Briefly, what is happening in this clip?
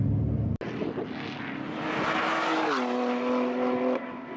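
Race car engines running in pit lane, their low note rising and falling with the throttle as the cars pull away.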